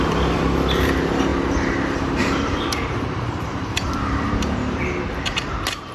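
A few small metal clicks from a quick-link tool working a bicycle chain's quick link, with one sharper click about five and a half seconds in, over steady background noise. Birds chirp faintly.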